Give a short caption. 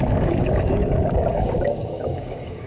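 A scuba diver breathing underwater through a regulator.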